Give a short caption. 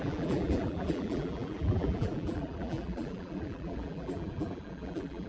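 PATH PA5 rapid-transit train pulling into the station and slowing, its wheels rumbling and clicking over the rail joints.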